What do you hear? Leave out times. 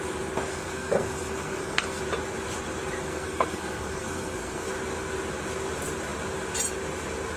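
Steady machine hum with scattered metallic clinks and knocks as a metal moulding flask and tools are handled on a sand-mould board.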